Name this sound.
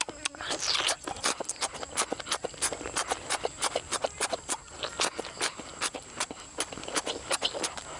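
chewing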